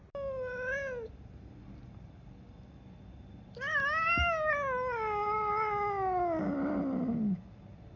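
A domestic cat's short meow about half a second in, then a tabby cat's long drawn-out yowl that rises and then slides down in pitch, turning rough and gravelly at its end.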